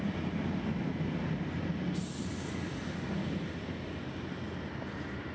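London Underground train running through the station with a steady low rumble. About two seconds in, a burst of high hiss lasts for a bit over a second.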